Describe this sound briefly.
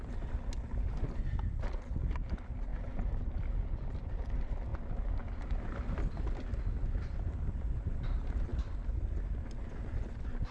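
Mountain bike ridden fast down a dry dirt trail: tyres rolling over dirt and roots, with frequent clicks and knocks of the chain and frame rattling, over a steady low wind rumble on the microphone.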